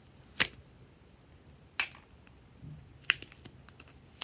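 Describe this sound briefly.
Soft pink foam squishy being squeezed and pulled apart by hand: sparse small clicks and crackles.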